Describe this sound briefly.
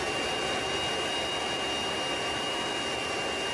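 AC Infinity 6-inch inline duct fan running wide open at its top speed setting (level 10): a steady, loud rush of air with a thin high whine that creeps slightly up in pitch as the fan settles at full speed.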